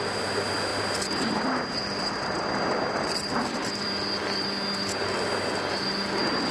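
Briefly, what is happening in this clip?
Brushless electric motor and propeller of a foam RC model plane, heard from its onboard camera in flight: a steady drone with a thin high whine over rushing wind.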